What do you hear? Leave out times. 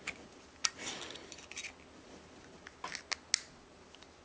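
Scattered light metallic clicks and scrapes as the tip of a straight-edge screwdriver works a coiled steel spiral lock clip around into its groove in a piston's wrist-pin bore.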